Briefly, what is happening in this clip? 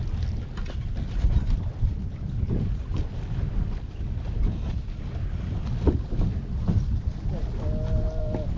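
Wind buffeting the microphone in a gusty, uneven low rumble, with water rushing and splashing along the hulls of a small sailing catamaran under way.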